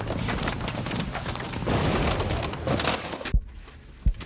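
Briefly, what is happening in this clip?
Battlefield gunfire: sustained automatic weapon fire.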